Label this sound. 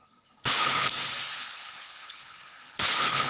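cap gun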